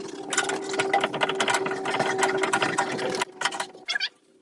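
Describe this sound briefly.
Scattered light clicks and taps as the plastic front cover of an EcoSmart 27 tankless electric water heater is worked loose and lifted off the unit.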